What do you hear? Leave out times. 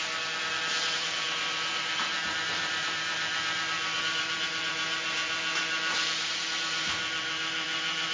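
Seamless uPVC profile welding machine running with a steady hum.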